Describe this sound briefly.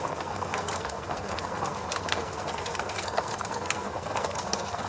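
Steady hiss and crackle of burning fire, with a few sharper pops at irregular moments.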